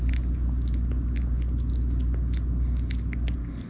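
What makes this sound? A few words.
puppy sucking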